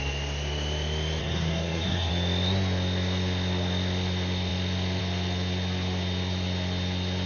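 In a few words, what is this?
RC helicopter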